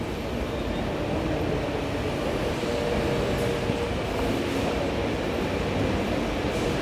Mechelen, Belgique - Mechelen station
The Mechelen station. In first, a walk in the tunnel, with announcements about a train blocked in Vilvoorde. After on the platforms, a train leaving to Binche, a lot of boy scouts shouting ! At the end, a train leaving to Antwerpen, and suddenly, a big quiet silence on the platforms.